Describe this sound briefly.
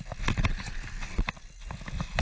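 Mountain bike ridden fast over dirt jumps and a pump track: tyres rolling on dirt and gravel, the chain and frame rattling and knocking over bumps, with heavy wind rumble on the microphone.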